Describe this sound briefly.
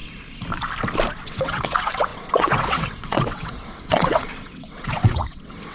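Hooked smallmouth bass thrashing at the surface beside a canoe, the water splashing and sloshing in irregular bursts.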